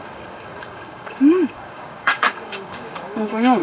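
Stainless steel camping pot set down on a wooden table: two sharp metallic clinks in quick succession a little over two seconds in. Short 'mm' hums from someone chewing a mouthful come before and after.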